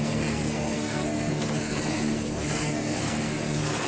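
Motorboat engine running steadily, a constant low hum under a steady rush of wind and water noise.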